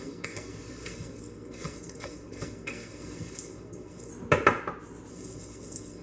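Wooden spoon stirring and scraping pretzel crumbs around a stainless steel mixing bowl, with small knocks throughout. About four seconds in comes a louder ringing metallic clatter of the bowl, and another sharp knock near the end.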